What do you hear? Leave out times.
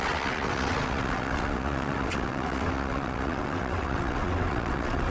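Steady vehicle noise: a low engine rumble with a faint steady hum, and a couple of small clicks.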